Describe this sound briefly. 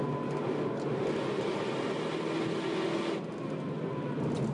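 Opel Astra H OPC's turbocharged 2.0-litre four-cylinder engine heard from inside the cabin, pulling hard with its pitch climbing in stretches, broken by several brief dips as the driver shifts up or lifts. Later the car slows for a corner, with tyre and wind noise underneath throughout.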